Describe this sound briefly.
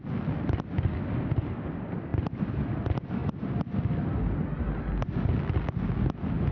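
Aerial firework shells bursting in quick, irregular succession: a string of sharp bangs over a continuous low rumble of booms.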